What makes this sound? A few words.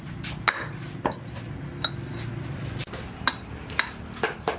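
hatchet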